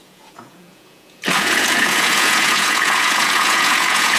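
Cuisinart food processor switched on about one and a half seconds in, its motor running steadily as the blade churns a thick peanut sauce.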